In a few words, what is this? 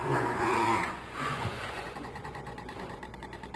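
dog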